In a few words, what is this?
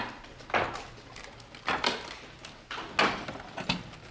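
footsteps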